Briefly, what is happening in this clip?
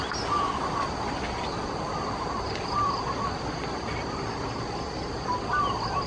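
Farmyard ambience: short, repeated clucking calls of domestic fowl.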